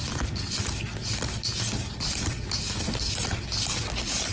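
Stack of Wingspan bird cards being flipped through in the hand: an irregular string of light card snaps and slides, over a low steady hum.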